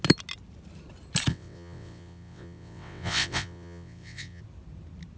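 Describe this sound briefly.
Scattered sharp snaps and clicks of dry sticks and wood shavings being handled and broken by hand.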